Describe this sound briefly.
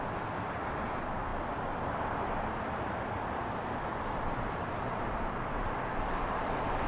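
Steady traffic and road noise.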